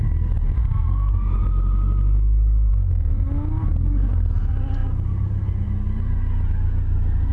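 2006 Subaru Impreza WRX STI's turbocharged flat-four engine running with the car stationary, a heavy low rumble heard from inside the cabin. Its pitch rises and falls a few times from about halfway through.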